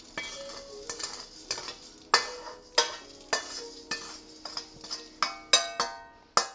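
A metal utensil scraping and knocking in a wok, about twice a second, scooping out dry-fried rice and whole spices; the wok rings briefly after each stroke, and the dry rice rattles and hisses as it is moved.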